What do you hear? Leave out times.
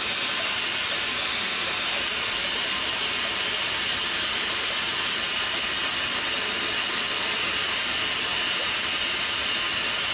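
Vapour-blasting gun spraying a compressed-air-driven slurry of water and glass bead inside a blast cabinet.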